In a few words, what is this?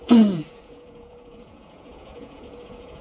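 throat clearing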